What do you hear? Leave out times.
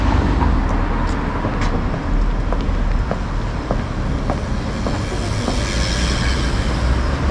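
Road traffic on a city street: cars and vans driving past in a steady rumble.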